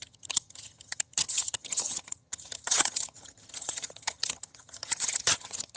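A trading-card pack wrapper being torn open and crinkled by hand, in a run of irregular crackling bursts that stops about a second before the end.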